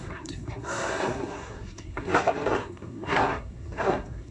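Close-up eating sounds: a plastic fork scraping across a paper plate in a few short strokes, with soft chewing between them.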